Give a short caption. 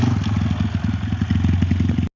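Sidecar motocross outfit's motorcycle engine revving and running on a dirt track, its pitch rising and falling with the throttle.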